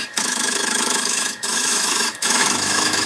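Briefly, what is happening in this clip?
Wood lathe motor running with a steady hum.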